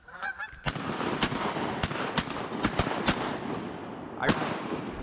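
A flock of Canada geese honking as they fly over, with several shotgun shots fired in quick succession from about half a second in, the last near four and a half seconds in.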